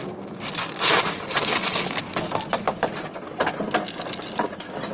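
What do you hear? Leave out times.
Small black gravel stones scooped from a plastic jug and tipped onto potting soil as a decorative top layer, clattering and rattling in repeated bursts of sharp clicks.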